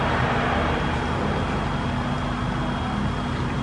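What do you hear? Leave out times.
Steady background hum and hiss with no distinct events: room tone.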